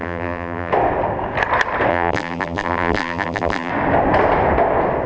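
Paintball markers firing in a rapid, irregular series of sharp pops, starting about a second in, in a large underground cavern, over a steady background hiss.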